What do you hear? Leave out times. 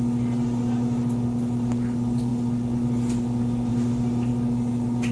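Steady electrical hum, a low tone with several overtones, with a few faint ticks scattered through it.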